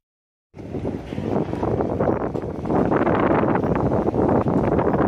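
Wind buffeting an outdoor microphone, a loud, uneven rushing that rises and falls, following a half-second break in the sound near the start.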